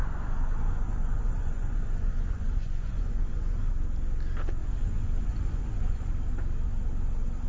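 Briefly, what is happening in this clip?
Car driving on the road, heard from inside the cabin: a steady low road-and-engine rumble with a constant thin high-pitched tone.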